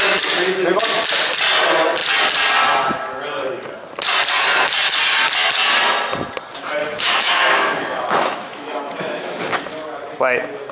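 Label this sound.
gel blaster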